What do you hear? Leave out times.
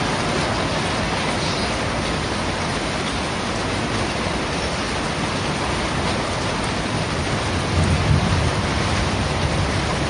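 Steady rain falling on corrugated roofing, an even hiss.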